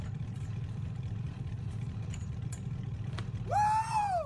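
Pickup truck engine idling with a steady low rumble. About three and a half seconds in, a man lets out one long whooping yell that rises and then falls in pitch.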